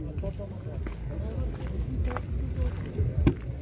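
Indistinct background voices over a steady low rumble, with a few short clicks and knocks from handling the car body. The sharpest click comes about three and a half seconds in, as a rear door is opened.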